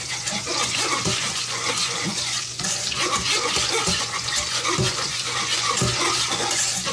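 A utensil stirring and scraping in a pan of simmering gravy, with irregular light clicks and a couple of firmer knocks against the pan, over a steady sizzle of pork steaks frying in butter in the skillet beside it.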